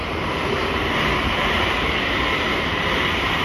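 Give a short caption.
JR West electric multiple-unit train passing.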